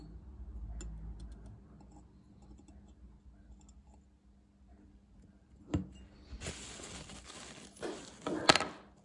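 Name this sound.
paper towel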